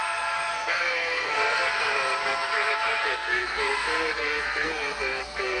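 A person's voice talking, the words mostly unclear, over a steady, even drone.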